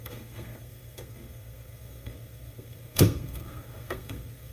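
Locking C-clamp pliers being set on an aluminium plate: a few faint metal ticks, then one sharp snap about three seconds in as a clamp locks shut, and a softer click a second later.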